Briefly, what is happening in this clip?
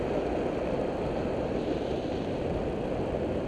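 Wind rushing over the microphone mixed with the running engine and road noise of a Taotao CY150 150cc scooter on the move.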